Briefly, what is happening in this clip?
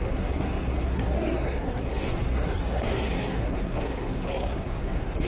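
Footsteps on a dry grass and straw path: soft, irregular crunches and ticks over a low steady rumble.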